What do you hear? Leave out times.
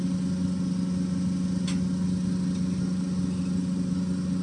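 Boat engine running steadily at low revs, a constant low drone.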